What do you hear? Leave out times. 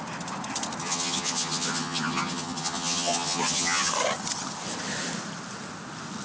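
A pitbull's paws hitting the grass in a fast run, a rapid patter of footfalls that gets louder as the dog comes close.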